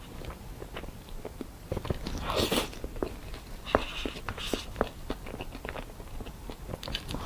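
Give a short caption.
Close-miked eating of a cream-covered sponge cake with a metal spoon.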